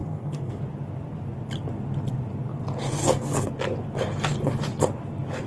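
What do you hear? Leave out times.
Close-up chewing and crunching of crisp raw vegetables and rice.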